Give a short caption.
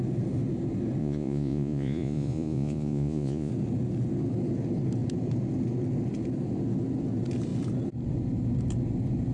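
Steady cabin noise inside an Airbus A330-200 airliner on descent: the low drone of the engines and the rush of air past the fuselage, heard from a window seat.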